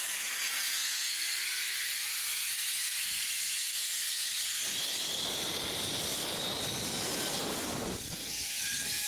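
Zipline trolley pulleys rolling along the steel cable in a whine that rises in pitch as the rider picks up speed. Wind rushes over the microphone, much heavier from about halfway through.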